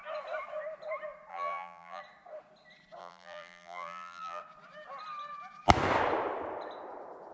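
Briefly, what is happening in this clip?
Pack of beagles baying on a rabbit's trail.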